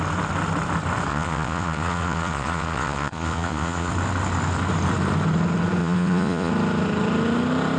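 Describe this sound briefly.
Drag-racing cars' engines revving in rising sweeps at the starting line.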